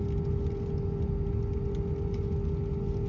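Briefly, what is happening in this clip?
Airbus A320-200 cabin noise during taxi: the jet engines at idle give a steady low rumble with a steady hum, heard from inside the cabin over the wing.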